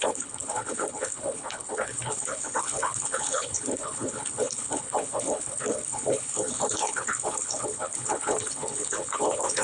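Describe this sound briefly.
Chicken nuggets shallow-frying in a little hot oil in a pan: faint, irregular crackling and popping over a soft hiss.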